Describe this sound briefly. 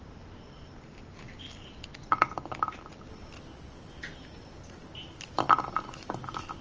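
Pomegranate arils being prised out with a small metal tool and dropping onto a ceramic plate.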